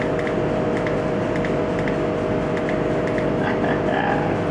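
A small electric motor in a handheld battery-powered device, switched on and running steadily.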